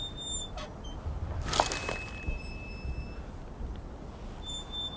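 Low rumble of battle ambience with one sharp crack about two seconds in, followed by a faint high steady tone.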